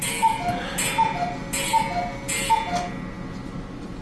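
Black Forest cuckoo clock calling "cuckoo", each call a higher note followed by a lower one with a breathy hiss, repeating about every three-quarters of a second and stopping about three seconds in.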